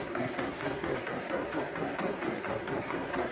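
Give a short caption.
SREE-60 sawdust briquetting machine running and pressing briquettes: a fast, even rhythm of pounding strokes over a steady hum.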